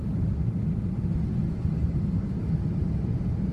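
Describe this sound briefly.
Steady low rumble of engine and airflow inside a jet airliner's cabin, heard at a window seat beside the wing-mounted engine during the descent toward landing.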